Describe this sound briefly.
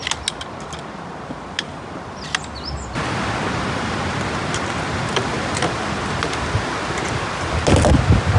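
Metal poles and fittings of a folding camp chair clattering and clicking against each other and a wooden deck as the chair is unpacked and assembled.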